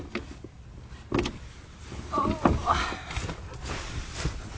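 Rummaging through bedding and gear in the back of a vehicle: fabric and sleeping bag rustling, with scattered knocks and bumps of things being moved.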